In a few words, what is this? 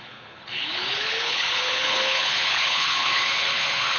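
angle grinder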